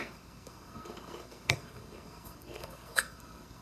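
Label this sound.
handling noise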